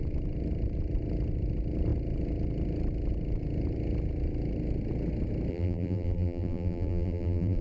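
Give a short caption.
Go-kart engine heard onboard, its pitch climbing steadily as the kart accelerates and dropping sharply several times as it slows for corners, over a loud low rumble.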